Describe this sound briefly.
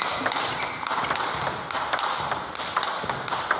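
Table tennis rally: the ball clicking quickly back and forth between bats and table in a fast, steady rhythm.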